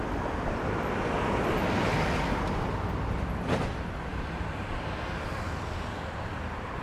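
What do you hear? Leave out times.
Road traffic on a multi-lane city avenue: cars passing one after another.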